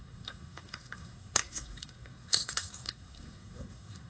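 Sharp plastic clicks and crinkling from a clear plastic tap case being opened and a spiral tap slid out of it in gloved hands. The loudest clicks come about one and a half seconds in and in a quick cluster about two and a half seconds in.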